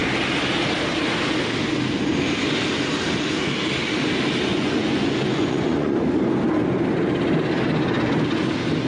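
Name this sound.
locomotive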